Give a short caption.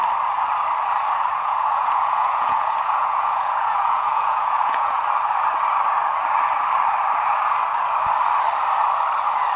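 A huge mixed flock of sandhill cranes and geese calling in flight, countless overlapping calls blending into one dense, steady din.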